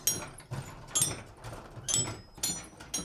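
Tower chime bells struck one note at a time from the wooden baton console, a slow tune picked out by a beginner, each strike ringing on. There are about six notes, somewhat unevenly spaced, a little under a second apart.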